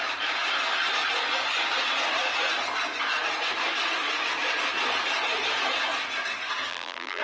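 Several hand files rasping on metal workpieces at once, their strokes overlapping into continuous scraping.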